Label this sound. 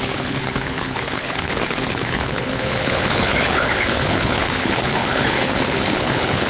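rain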